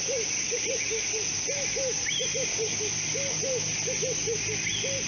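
An animal calling over and over: short arched notes at one low pitch, bunched in twos to fours, with a few brief higher chirps and a steady high-pitched drone.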